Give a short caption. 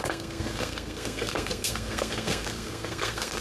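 Footsteps on fallen leaves and twigs, with irregular sharp snaps and crackles.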